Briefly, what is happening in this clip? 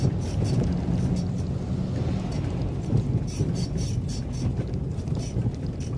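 Vehicle engine running steadily with low road rumble, heard from inside the cabin while driving over a rough dirt road, with scattered rattles and clicks.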